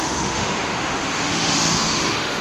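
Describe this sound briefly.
Road traffic, with a yellow U-Bahn train crossing the elevated viaduct.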